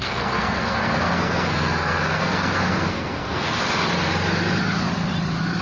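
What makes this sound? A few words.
vehicle engine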